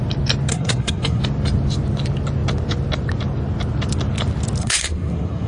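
Shallow water trickling over sand and mud, with many small irregular ticks and drips and one sharper click about four and a half seconds in.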